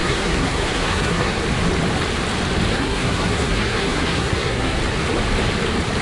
düsselzusammenfluss nahe talstrasse, aufnahmen ass dem frühjahr 2007
soundmap nrw:
social ambiences/ listen to the people - in & outdoor nearfield recordings
neanderthal, talstrasse, düssel